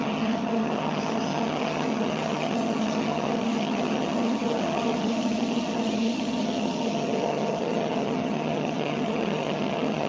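EF64 electric locomotive pulling out slowly and rolling past, with a steady droning hum from its machinery over running noise from the wheels and rails.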